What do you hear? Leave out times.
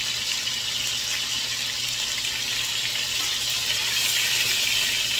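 Homemade sausages sizzling steadily as they fry in olive oil in a frying pan.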